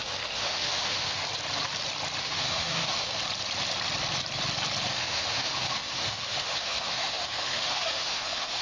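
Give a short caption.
Water from a small handmade model waterfall pouring off a ledge and splashing steadily into a pebbled pool, with a low hum underneath.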